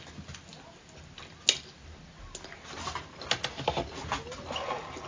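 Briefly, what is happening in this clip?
Chewing steamed chicken wing.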